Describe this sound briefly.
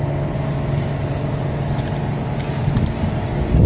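Steady drone of a workboat's diesel engine pushing a flat barge.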